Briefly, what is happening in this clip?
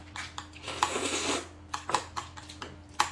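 Tableware clinking during a meal: utensils knocking against bowls and plates in many short, irregular clicks.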